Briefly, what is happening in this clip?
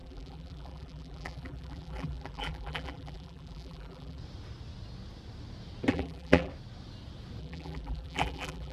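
Transmission clutch plates, steel and friction discs from a 47RE's forward clutch pack, clinking and clacking as they are lifted out of the drum and set down on a metal table. The clacks come scattered and short.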